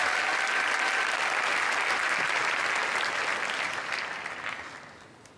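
Large theatre audience applauding, swelling in at once and dying away about five seconds in.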